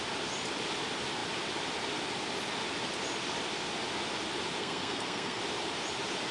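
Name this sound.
noise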